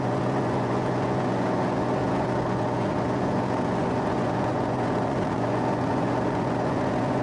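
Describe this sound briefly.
Engine and propeller of a small single-engine aeroplane running at a steady speed, heard from inside the cockpit: an even drone of engine tones that doesn't change in pitch or loudness.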